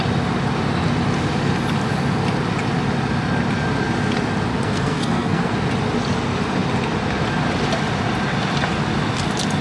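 Steady street traffic noise with a low, even engine hum underneath and a few faint clicks.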